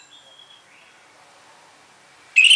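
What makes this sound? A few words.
thrush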